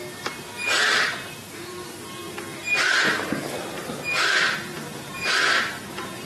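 Small toy tank robot's geared electric drive motors whirring in four short bursts of about half a second each, as it is driven in short stepped moves across a wooden floor.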